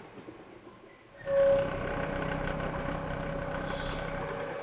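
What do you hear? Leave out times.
Noodle-making machinery running.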